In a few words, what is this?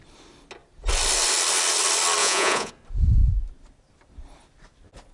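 electric ratchet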